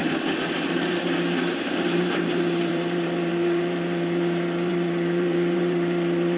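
Electric kitchen mixer grinder running at a steady speed, its small stainless-steel jar held down by hand while it grinds: an even, loud motor hum and whine that does not change in pitch.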